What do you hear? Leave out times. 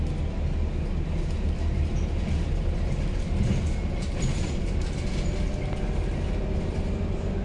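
Scania Citywide 12LF CNG city bus on the move, heard from inside the cabin: its Scania OC09 natural-gas engine and the road make a steady low rumble. A faint whine rises in pitch a few times, and short rattles come from the cabin now and then.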